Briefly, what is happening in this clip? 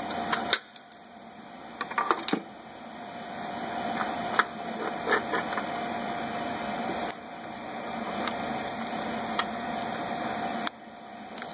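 A steady hum with a faint whine, over which come a few scattered clicks and knocks of a ratchet, a long extension and a spark plug socket at work on a Subaru H6 engine's spark plugs. The hum cuts out and comes back several times.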